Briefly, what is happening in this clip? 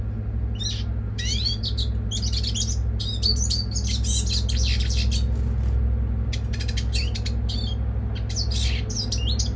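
European goldfinch calling: short high chirps and twitters scattered throughout.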